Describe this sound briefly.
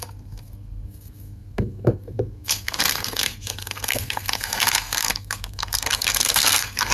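Plastic soap-bar wrapper being crinkled and torn open by hand, in three long stretches of crackling and tearing.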